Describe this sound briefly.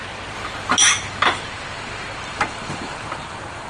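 A few sharp metal-on-metal clinks from a hand tool and the steel parts of a Van Norman boring bar being loosened and adjusted.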